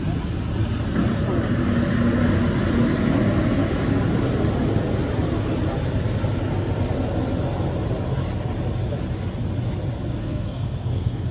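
Steady, high-pitched drone of forest insects, with a low background rumble and faint distant voices.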